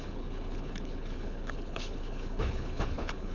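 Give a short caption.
Mercedes-Benz Citaro city bus engine idling steadily while the bus stands still.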